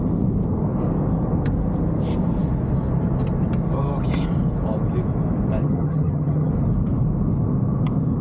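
Road and engine noise inside a moving car's cabin: a steady low rumble, with a few small clicks and rattles.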